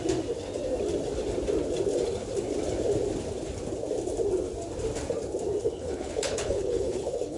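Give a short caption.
Several Alföldi-Körösi tumbler pigeons cooing at once, their low calls overlapping into a continuous, unbroken chorus.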